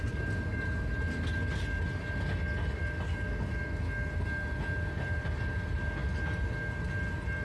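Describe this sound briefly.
Pacific National freight train's container wagons rolling past: a steady low rumble of steel wheels on rail with faint clicks over the rail joints, and a steady high whine held throughout.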